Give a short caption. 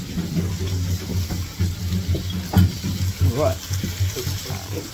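Clatter of plastic food containers being handled and set down on a steam locomotive's wooden cab floor.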